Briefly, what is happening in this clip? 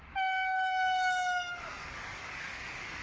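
V/Line VLocity diesel railcar sets passing at speed on the main line, the rail and engine noise building and falling away.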